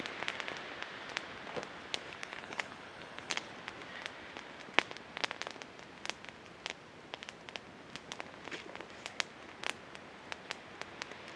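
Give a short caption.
Wood campfire crackling, with many sharp, irregular pops and snaps over a steady hiss.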